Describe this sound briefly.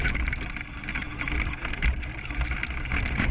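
Radio-controlled off-road car racing over a dirt track, heard from a camera mounted on the car: a continuous rough rumble and rattle, broken by sharp knocks from bumps and landings.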